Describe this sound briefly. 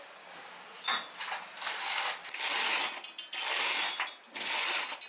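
A zebra roller blind being raised by pulling its cord loop by hand.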